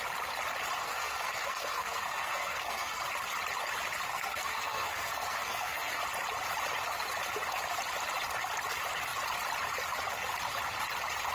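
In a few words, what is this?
creek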